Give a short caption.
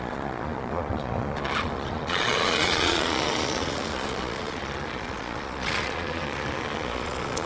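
Brushless electric RC monster truck (Traxxas Stampede 4x4) running on asphalt.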